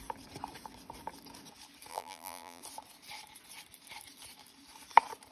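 Small clicks and scrapes of a stick working Resincrete mix in a paper cup, with a cluster of ticks at the start and one sharper tap about four and a half seconds in.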